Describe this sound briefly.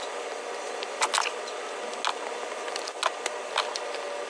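Small sharp clicks and taps, about nine at irregular intervals, from paintbrushes being handled while cleaner is worked into their bristles by hand.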